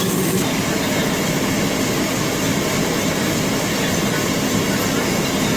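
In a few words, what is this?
diesel locomotive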